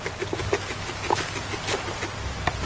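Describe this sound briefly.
Guinea pig chewing dry hay: a quick run of small crunchy crackles and snaps, with the hay rustling.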